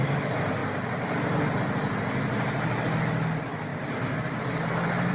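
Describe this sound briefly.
Car engine running steadily as the car drives along, its low note shifting slightly in pitch now and then.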